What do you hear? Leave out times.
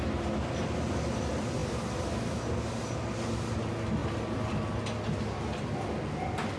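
Interior running noise of a Tobu 8000 series electric commuter train car: a steady low drone of motors and wheels on the rails, easing gradually as the train slows toward a station.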